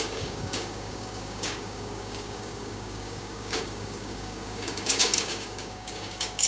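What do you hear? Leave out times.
Truck-mounted crane's engine running steadily under the lifting work.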